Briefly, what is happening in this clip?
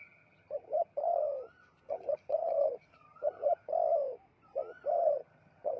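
Spotted dove cooing over and over, loud and close.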